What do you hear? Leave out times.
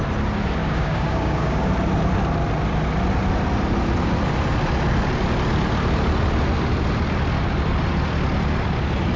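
Go-kart engine heard from on board, running continuously as the kart pulls away and laps the track.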